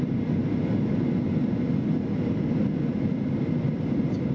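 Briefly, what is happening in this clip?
Steady cabin roar of a Boeing 737-800 airliner in flight during the descent to land: CFM56 engine noise and rushing airflow heard through the window seat.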